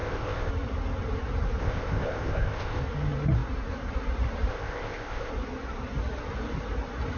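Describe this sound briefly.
A mass of Korean native honeybees (Asian honeybees) buzzing steadily at the hive entrance while the colony swarms out.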